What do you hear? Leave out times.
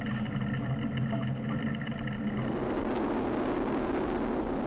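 Tkt48 steam tank locomotive under way.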